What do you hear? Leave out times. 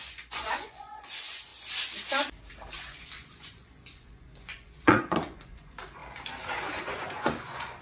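Stiff broom scrubbing a wet, soapy floor in repeated swishing strokes, with water sloshing under the bristles.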